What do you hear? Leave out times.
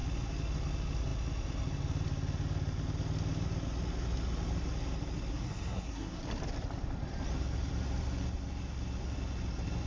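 Ducati Monster 900's air-cooled L-twin engine running under way on the road, its pitch shifting a few times.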